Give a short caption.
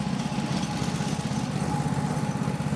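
Go-kart engines running with a steady small-engine drone.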